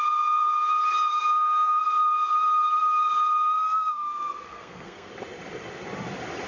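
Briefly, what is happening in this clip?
Steam whistle of an Isle of Man Steam Railway Beyer Peacock 2-4-0T tank locomotive.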